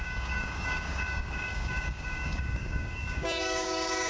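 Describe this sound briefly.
Union Pacific diesel locomotive's air horn sounding for a grade crossing.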